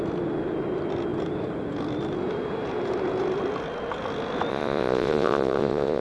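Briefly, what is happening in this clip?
Electric motor and propeller of an Easy Glider RC plane, heard from a camera on board: a steady droning whine with wind rushing over the microphone.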